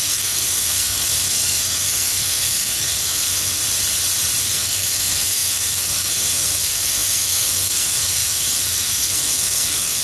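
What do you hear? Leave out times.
Homemade mini paint spray gun spraying a fine mist: air hissing out through its copper-tube nozzle with a no. 2 torch tip.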